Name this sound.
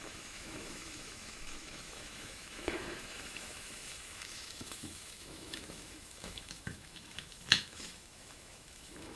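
burner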